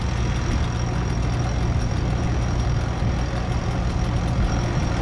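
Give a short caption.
A sailboat's inboard diesel engine running steadily at low revs while the boat motors along, with an even hiss of water and wind over it.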